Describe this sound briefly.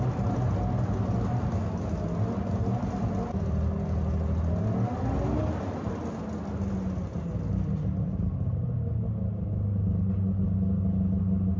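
Yamaha SX-R snowmobile's three-cylinder two-stroke engine running on a stand, its revs rising and falling several times.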